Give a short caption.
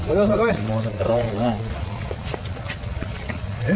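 A steady, high-pitched chorus of insects, unbroken throughout.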